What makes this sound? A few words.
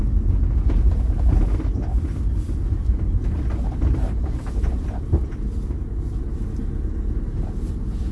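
motorhome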